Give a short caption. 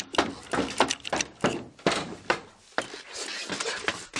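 A rapid, irregular run of knocks, scrapes and rustling, like a scuffle.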